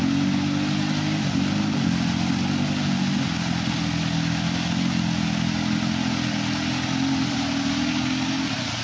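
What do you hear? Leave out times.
Snorkeled ATV engine revving hard under load while the four-wheeler churns through deep mud and water, its pitch rising and falling with the throttle.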